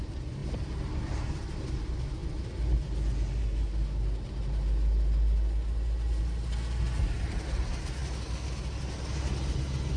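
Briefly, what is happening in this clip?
Car driving on a wet road, heard from inside the car: a steady low rumble of engine and tyres, with swells of hiss now and then.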